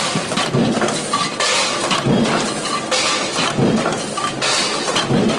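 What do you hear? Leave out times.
Junction box production machine running.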